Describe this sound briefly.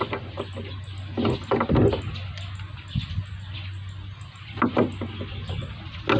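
Small blue plastic trigger parts handled and fitted together on a wooden tabletop: irregular clicks, taps and short scrapes.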